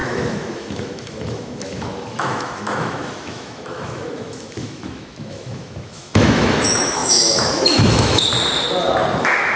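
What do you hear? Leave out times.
Table tennis rallies: the plastic ball clicking back and forth off the bats and the table in quick, ringing pings.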